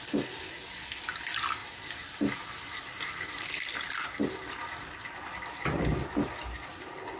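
Saffron water being poured from a glass jug into a clay tagine of onions and meat: a faint trickle and splash of liquid, with a few soft knocks.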